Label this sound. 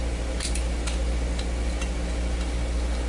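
scissors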